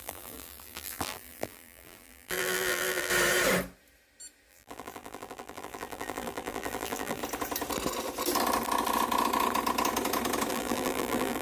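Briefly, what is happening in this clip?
Espresso machine pump running through a shot.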